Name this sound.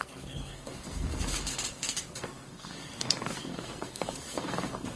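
handling noise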